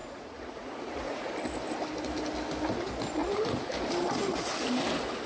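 Thrasher RC jetboat approaching up a shallow, rippling creek: its motor and jet drive grow steadily louder over the running water, with a burst of spray hiss just before it comes close.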